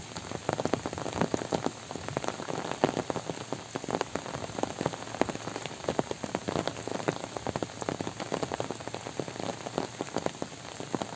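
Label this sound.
rain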